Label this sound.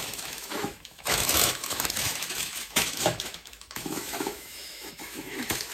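plastic wrapping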